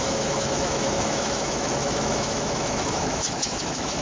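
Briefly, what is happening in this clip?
Go-kart's small gas engine driving through a belt torque converter while the kart is under way, its note climbing slowly as it gathers speed.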